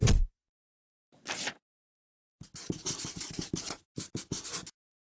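A heavy thump, a short soft swish, then a felt-tip marker scratching across paper in quick strokes for about two seconds.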